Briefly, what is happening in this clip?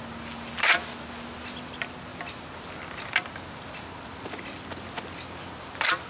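Carp throwing stick whipped to fire baits out.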